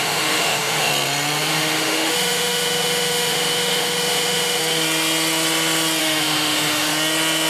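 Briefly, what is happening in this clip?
Abrasive rail cut-off saw running at high speed as its disc grinds through a steel rail: a steady motor hum with a grinding hiss on top.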